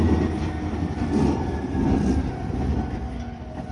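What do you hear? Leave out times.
Tobu Tojo Line electric train passing over a level crossing, its wheels running on the rails. The sound fades as the last cars pass.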